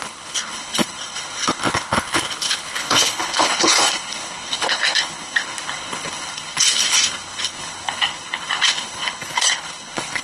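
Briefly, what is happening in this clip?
Plastic clicks and knocks from handling small plug-in LED night lights and pushing their prongs into a plastic multi-outlet adapter.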